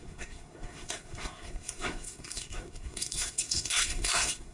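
A trading card pack's wrapper crinkling and tearing open in the hands, in a run of short crackles that are loudest from about three seconds in.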